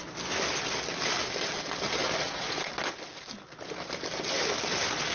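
Clear plastic packaging crinkling and rustling as hands pull it open, with one sharp snap about two and a half seconds in.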